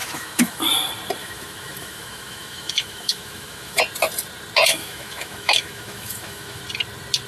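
Irregular sharp clicks and knocks, about a dozen spread over several seconds: a rubber hose and its fittings being pulled and worked free by hand in a car's engine bay.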